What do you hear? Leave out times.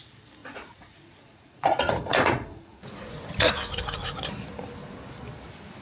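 Cooking sounds: chopsticks clinking and scraping in a stainless steel pot of instant ramen, with scattered clicks and knocks.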